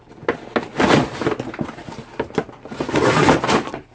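Packaging being handled during an unboxing: rustling and scraping with a few sharp clicks and knocks, loudest about a second in and again after three seconds.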